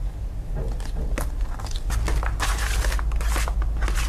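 Paper sticker sheets and memo pads rustling and crinkling as a hand leafs through a stack of them, a series of short rustles that grow denser from about two seconds in.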